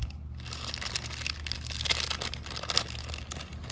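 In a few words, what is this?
plastic bag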